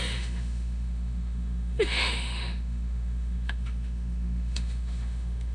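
Two short breathy gasps from a person, the second about one and a half seconds in and louder, over a steady low hum.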